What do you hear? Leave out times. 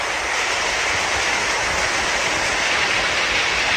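Rain-swollen creek rushing over rocks in a steady, loud rush of water.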